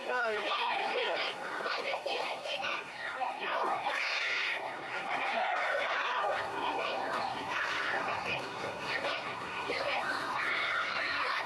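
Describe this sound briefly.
Many children's voices calling and shouting over one another, with adult voices mixed in, as spectators and players at a youth baseball game.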